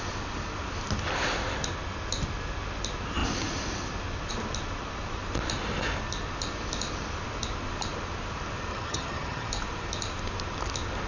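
Computer mouse clicking, faint and sharp, at an irregular pace of about one or two clicks a second, over near-silent room tone.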